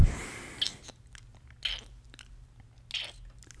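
Close-up kissing sounds into the microphone: about four short, wet lip smacks roughly a second apart, after a heavy low thump at the very start.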